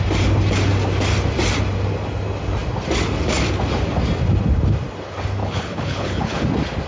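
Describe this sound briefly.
Freight train of tank wagons, hauled by a JR Freight DF200 diesel locomotive, rolling past with a steady low drone.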